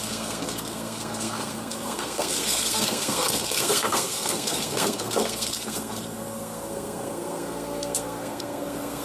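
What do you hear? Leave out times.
Diesel engine of a road-rail excavator running steadily, with repeated metallic clanks and spells of gravelly scraping and crunching from ballast stones being worked.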